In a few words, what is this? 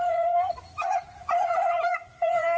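dog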